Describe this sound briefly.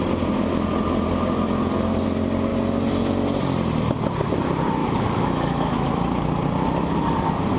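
Go-kart engine heard from the driver's seat, running hard at full throttle, its pitch falling as it slows for corners and climbing again on the straights, several times over.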